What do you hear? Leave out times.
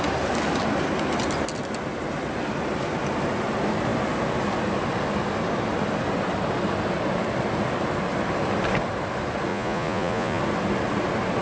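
Steady rush of river rapids, an even noise without any pitch.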